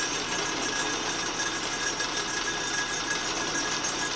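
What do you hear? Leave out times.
Atlas lathe running steadily, its motor and change-gear train turning with the gear teeth meshing, set up for fine feed.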